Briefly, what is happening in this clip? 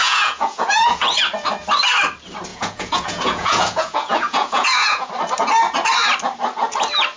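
Chickens clucking and calling almost without pause, many short high calls that rise and fall, overlapping one another.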